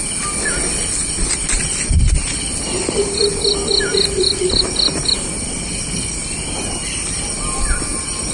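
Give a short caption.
Insects chirping: a steady high-pitched buzz.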